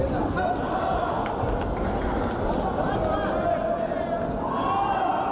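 Table tennis balls clicking off bats and tables in irregular taps, over a background of voices chattering.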